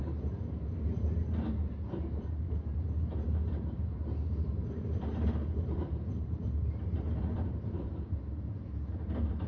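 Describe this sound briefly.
Alstom Citadis X05 light rail tram running on its rails, heard from inside the passenger cabin: a steady low rumble with occasional clicks and knocks.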